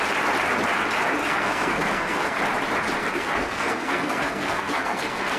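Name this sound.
applause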